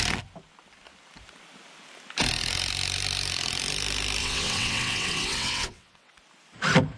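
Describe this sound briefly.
DeWalt cordless impact driver driving long structural screws into rough-sawn timber rafters.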